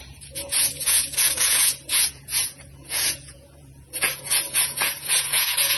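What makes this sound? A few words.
sponge scrubbing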